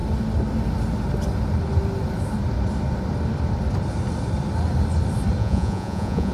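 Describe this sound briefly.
Snow plow truck's engine and drivetrain rumbling steadily, heard from inside the cab while the truck pushes snow with its front plow blade.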